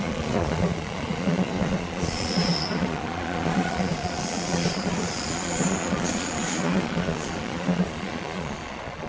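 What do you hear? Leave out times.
JR West 207 series electric train passing through a station at speed without stopping. It grows louder as it approaches.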